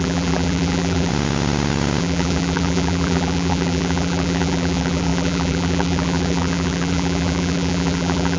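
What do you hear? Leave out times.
A steady, unchanging hum made of several held tones, like a motor or engine running.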